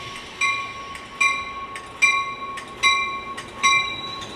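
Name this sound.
train bell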